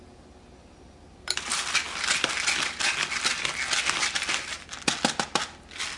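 A pepper grinder grinding black pepper, a dense, uneven crackle of clicks that starts about one and a half seconds in and stops near the end.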